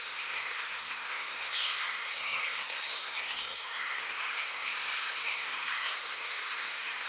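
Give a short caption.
Birds chirping and singing in many short, gliding calls over a faint steady hiss of outdoor background noise.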